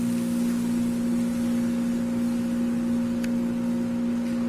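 A steady, unchanging low-pitched hum, with two faint light rustles or clicks in the last couple of seconds as a paper sugar bag is handled.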